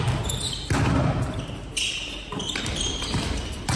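Sharp slaps of a volleyball being struck in play, echoing around a large gym hall: one right at the start, another about a second in, and a louder one near the end.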